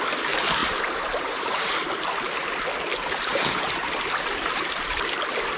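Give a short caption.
Steady outdoor hiss of wind and gently moving river water, with a few faint rustles and clicks from gloved hands handling fishing line.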